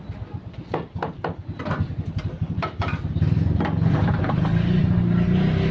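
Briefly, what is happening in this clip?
Small single-cylinder gasoline boat engine running.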